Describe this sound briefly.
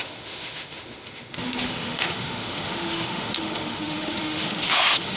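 Scattered light metallic clinks and taps from work on an old metal awning, over a steady background hum.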